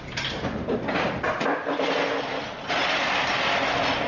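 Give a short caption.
Ice water being made in a cup: scattered knocks and clinks of the cup and ice.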